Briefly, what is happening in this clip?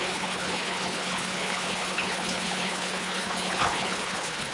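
Heavy rain falling and splashing on wet pavement, a steady hiss.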